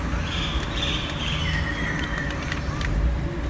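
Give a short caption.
Small electric motors of an RC long-reach excavator, a CAT 320D model, whirring as the boom and stick move the bucket through sand.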